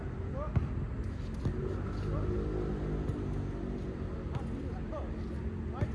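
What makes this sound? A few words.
ball kicks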